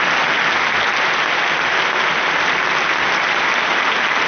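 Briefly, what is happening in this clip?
Audience applauding steadily, a dense, even clapping that neither builds nor fades.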